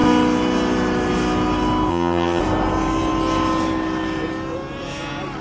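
Align T-Rex 700 radio-controlled helicopter flying overhead: a steady whine from its motor and spinning rotors, fading near the end as it draws away.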